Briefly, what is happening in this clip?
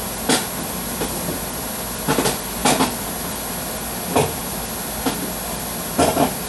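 Scattered knocks and clunks of kitchen things being handled, about seven in all and some in quick pairs, over a steady background hum.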